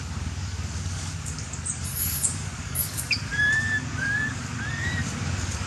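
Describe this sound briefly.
Outdoor forest ambience: a steady low rumble.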